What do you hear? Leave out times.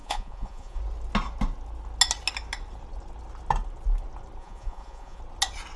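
Metal spoon clicking and scraping against a ceramic bowl while beating eggs with chopped green onion.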